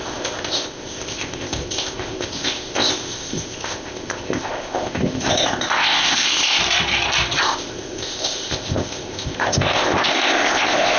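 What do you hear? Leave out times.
Kittens playing with small plastic balls on a wooden floor: scattered clicks, taps and rattles of balls and paws on the boards.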